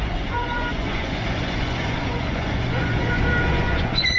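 Busy street traffic: a motor scooter and cars running past in a steady rumble. Short high tones sound about half a second in and again around three seconds in, and a brief sharper high tone comes near the end.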